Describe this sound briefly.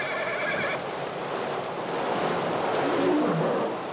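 Tropical thunderstorm: heavy rain with rumbling thunder swells.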